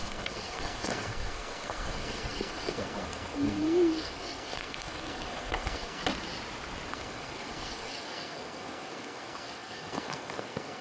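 A faint, brief voice-like call that rises and then dips, about three and a half seconds in, which the uploader captions as a kid's voice. A few sharp clicks or knocks, the loudest about six seconds in, over a steady outdoor hiss.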